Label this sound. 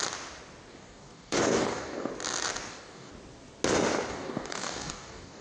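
fireworks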